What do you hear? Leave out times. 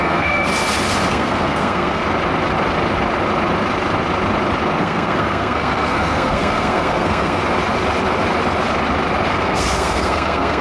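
A fire truck's diesel engine runs steadily as the truck manoeuvres.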